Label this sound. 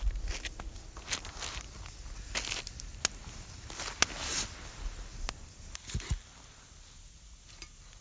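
paper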